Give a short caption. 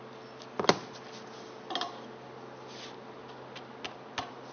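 Scattered metal clicks and clinks as a brass regulator is handled and tightened with an adjustable wrench onto a gas cylinder valve.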